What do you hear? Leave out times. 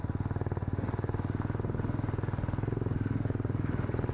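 Motorcycle engine running steadily under way, heard close up from the bike, its rapid firing pulses strong and even, with a rushing noise over it.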